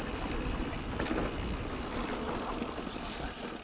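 Mountain bike on a dirt trail, heard from a camera riding on it: tyres rolling over the ground with knocks and rattles from the bike, under a deep wind rumble on the microphone. The rumble eases about three and a half seconds in.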